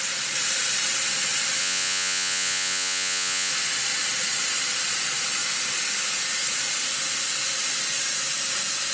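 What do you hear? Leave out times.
Hypertherm HD plasma torch on a CNC bevel head cutting a hole in a steel pressure-vessel dome.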